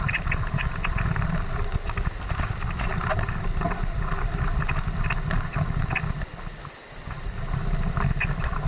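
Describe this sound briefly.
Mountain bike riding along a forest dirt trail, heard from a bike- or helmet-mounted camera.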